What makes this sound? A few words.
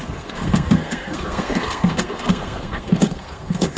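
boat knocks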